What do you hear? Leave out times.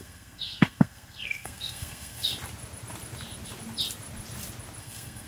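Small birds chirping in short, scattered calls.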